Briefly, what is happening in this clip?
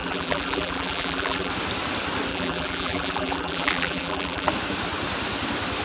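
A steady rush of running water, like a stream.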